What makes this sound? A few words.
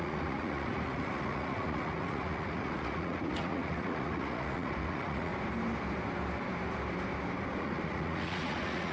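passenger train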